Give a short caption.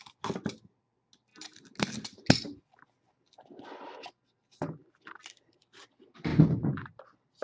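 Packaging of a Panini Immaculate trading-card box being opened and its pack of cards unwrapped and handled: irregular knocks, scrapes and tearing.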